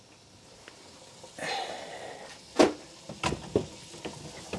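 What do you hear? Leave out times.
Wire oven rack and baking tray knocking and clattering against the metal of a small gas oven as they are slid in.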